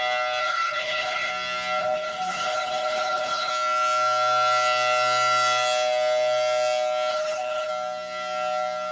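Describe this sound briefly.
Federal Signal Thunderbolt 1003 rotating warning siren sounding a steady single-tone alert, its loudness swelling and fading as the turning horn sweeps past.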